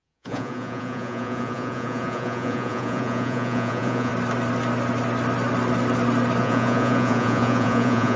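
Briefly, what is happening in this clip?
Metal lathe running.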